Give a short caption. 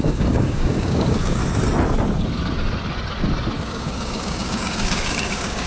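Pickup truck engine running at idle.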